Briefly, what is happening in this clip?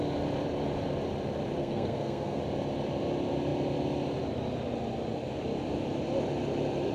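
ATV (quad bike) engine running under way, its note rising and falling again and again as the throttle is opened and eased off.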